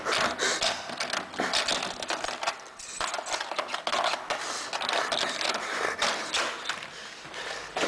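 Irregular clattering clicks and clacks, several a second.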